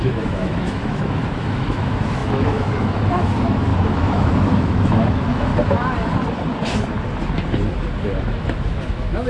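Busy old-town street ambience: a steady low rumble of traffic and wind on the microphone, swelling around the middle, with passersby talking and a sharp click about six and a half seconds in.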